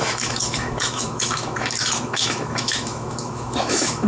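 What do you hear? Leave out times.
Close-miked chewing and biting of a slice of pizza.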